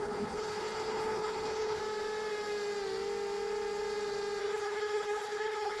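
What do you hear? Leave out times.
Multirotor FPV drone's electric motors and propellers whining steadily, several close pitches beating against each other, heard close from the onboard camera.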